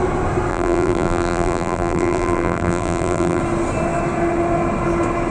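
Metro train running, heard from inside the carriage: a steady rumble of wheels on rails with a steady hum over it.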